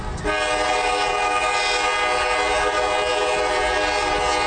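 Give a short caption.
A pair of CSX GE diesel locomotives running light, the horn sounding a chord in long blasts.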